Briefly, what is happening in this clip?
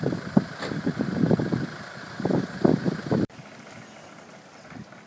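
Indistinct, muffled voices in short irregular bursts over a faint steady hiss.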